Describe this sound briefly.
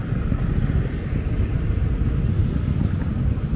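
City street ambience: a low, fluctuating rumble of traffic with wind buffeting the microphone.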